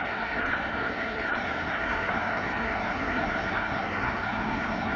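Rear distributed-power BNSF diesel-electric locomotives of an empty coal train passing close by, engines running under a steady noise of wheels on rail, with a steady high tone over it.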